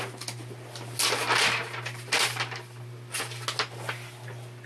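A few short rustles and handling noises of paper and packaging, over a steady low hum.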